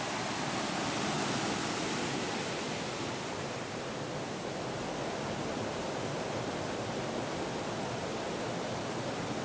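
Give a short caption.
Water rushing and splashing over a small stepped stone cascade, a steady, loud noise of falling water.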